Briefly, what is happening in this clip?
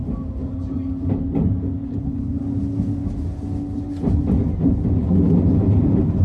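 JR 221 series electric train heard from inside the driver's cab: a steady motor and gear whine that rises slowly in pitch as the train gathers speed, with a running rumble and the wheels clicking over rail joints and points.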